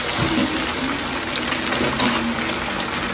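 Garlic-and-onion sauce base cooking in a wok, a steady simmering sizzle.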